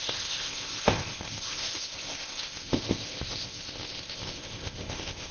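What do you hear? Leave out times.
Whole jalapeño peppers sizzling as they fry in a nonstick skillet, a steady hiss with a few sharp pops.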